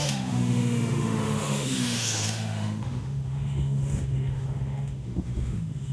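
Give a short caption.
Small dirt-bike engines on pit bikes and mini motocross bikes running and revving as they ride the track, the pitch rising and falling with the throttle.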